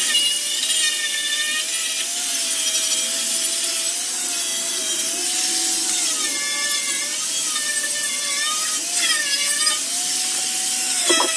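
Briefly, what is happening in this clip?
Hand-held power tool whining on a car's sheet-metal body, its pitch wavering and dipping as it bites in, while seam sealer and spot welds are ground and drilled out of the panel.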